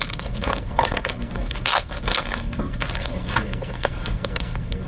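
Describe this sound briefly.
Plastic wrapping on a mini-LP CD crinkling as it is handled.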